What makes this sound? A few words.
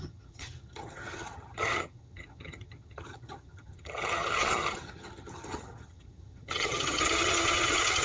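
model locomotive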